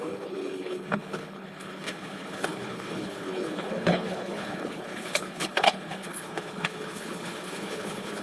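Hair straightener (flat iron) being handled: a few sharp clicks and taps at irregular moments as the plates clamp on a strand of hair and the iron is turned, the loudest a quick double click about five and a half seconds in, over a steady low hum.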